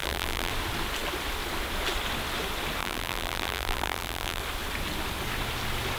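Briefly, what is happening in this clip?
Wind blowing over the microphone, a steady low rumble under an even hiss, with a soft wash of the sea.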